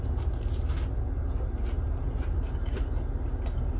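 Bite into a crispy breaded, cream-cheese-stuffed jalapeño popper and chewing, heard as a few faint crisp crunches over a steady low hum.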